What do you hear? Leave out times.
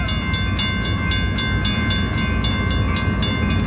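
Diesel locomotives approaching, their low engine rumble growing steadily louder.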